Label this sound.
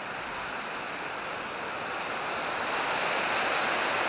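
water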